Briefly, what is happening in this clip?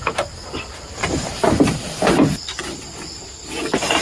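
Scattered knocks, scuffs and a longer rustle from a wild boar being pushed and handled into a pen, over a steady high insect drone.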